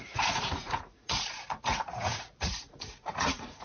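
Cardstock being slid and tapped into place on a plastic paper trimmer, with a ruler moved alongside: a series of short paper rustles and light knocks. The loudest knock comes about three and a half seconds in.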